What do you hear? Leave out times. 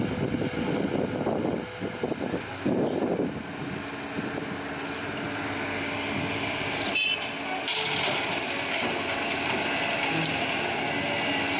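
Diesel engine of a CAT 320D hydraulic excavator running as it digs and loads a dump truck.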